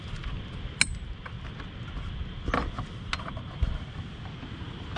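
Hands fitting motorcycle crash-bar hardware: four sharp metal clicks and clinks, spread over a few seconds, as a bolt and spacer are worked into place behind the steel bar, over low handling rumble.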